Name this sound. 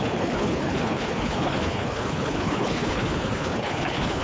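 river rapids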